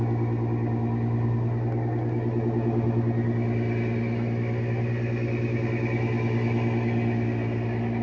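Fishing boat's inboard diesel engine running steadily under way: a deep, even hum with a fine regular throb.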